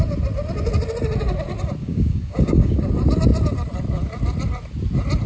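Animals bleating: two long bleats and a short one near the end, over a steady low rumble.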